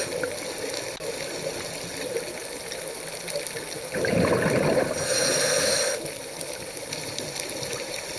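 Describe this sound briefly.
Scuba diver breathing underwater through a regulator.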